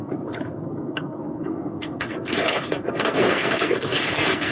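Foam board scraping and clicking as the glider's canopy and fuselage pieces are handled and pressed together for gluing. There are a few faint clicks at first, then a dense run of scratching from about two seconds in.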